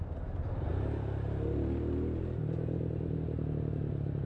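Motorcycle engine running under way, a steady low engine note with road noise; the note shifts about two and a half seconds in.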